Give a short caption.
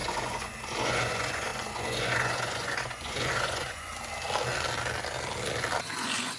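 A silicone spatula scraping and mashing margarine and sugar in a bowl.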